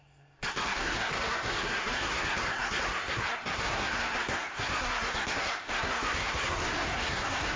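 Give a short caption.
A long string of firecrackers going off in rapid, continuous bangs.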